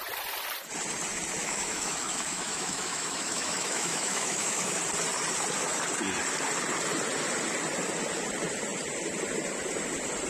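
Shallow stream rushing and splashing over rocks, a steady even rush of water. The sound changes abruptly about half a second in, then runs on steadily.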